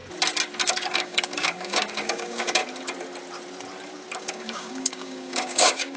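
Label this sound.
hand tools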